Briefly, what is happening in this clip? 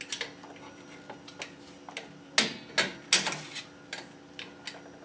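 Vice grips clicking and clanking against the steel return spring and shoe hardware of a drum brake as the big spring that holds the shoes together is worked off. The metal clicks come irregularly.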